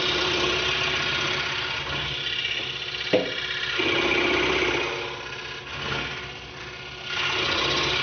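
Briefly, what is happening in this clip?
Seyco ST-21 link-drive scroll saw running, its fine blade cutting through a thin piece of wood.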